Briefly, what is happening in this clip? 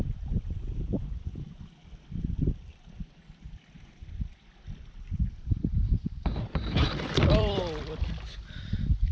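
A small boat moving on a calm river.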